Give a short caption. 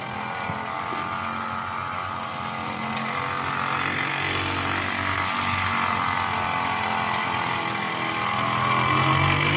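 Small three-wheeler ATV engine running and revving up and down as it tows a sled through snow.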